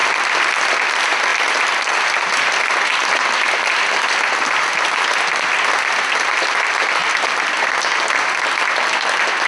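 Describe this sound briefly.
Audience applause.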